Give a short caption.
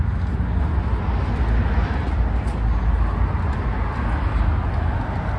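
Steady outdoor traffic noise from passing cars, a low rumble with a hiss above it.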